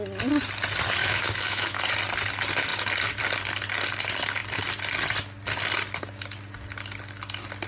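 Clear plastic marshmallow bag crinkling as a hand rummages in it, for about five seconds with a shorter burst a little later, then quieter. A short muffled vocal sound through a mouth stuffed with marshmallows comes just before it.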